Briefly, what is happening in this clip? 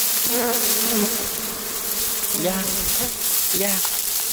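Honey bees buzzing steadily as a swarm.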